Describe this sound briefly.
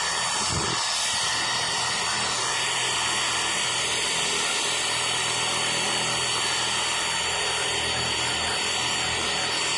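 Reciprocating saw running steadily, its blade fitted with a wire brush that scrubs into a block of solid styrofoam, shredding it into polystyrene beads.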